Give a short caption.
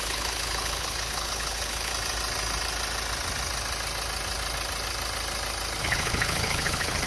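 Hyundai Tucson's CRDi four-cylinder diesel engine idling steadily with the bonnet open.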